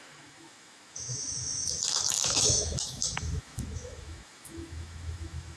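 Soft clicks and rustling handling noise, starting about a second in after a moment of near silence, with a faint low hum toward the end.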